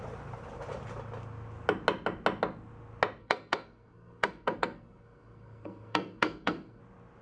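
Hammer tapping the cover of a VW bus rear gear reduction box into place over its bearing: quick light strikes in four bursts of three to five, starting about one and a half seconds in.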